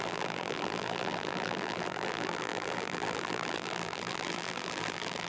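Small creek rushing and splashing over rocks close by, a steady, unbroken water sound.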